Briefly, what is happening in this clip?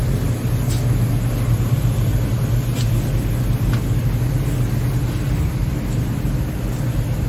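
Scania P truck's diesel engine idling steadily with a low, even rumble.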